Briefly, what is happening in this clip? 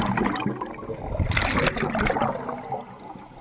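Scuba regulator exhaust bubbles from a diver's exhalations, heard underwater close to the camera.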